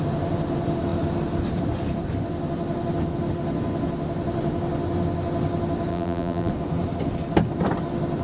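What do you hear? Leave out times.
Heritage diesel locomotive's engine running steadily under way, with the train moving along the track.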